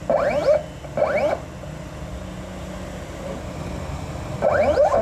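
Cutting plotter's motors driving radium sheet back and forth in short bursts, each a quick rising whine: three in quick succession, a pause, then two more near the end.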